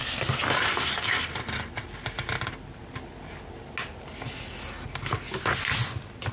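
A sheet of paper being handled and folded by hand on a tabletop: soft rustling and sliding as it is lifted and laid over, with a few sharp crinkles and clicks as the fold is pressed flat.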